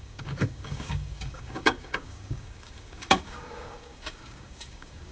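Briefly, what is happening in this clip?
A screwdriver working screws into a refrigerator's sheet-metal interior panel.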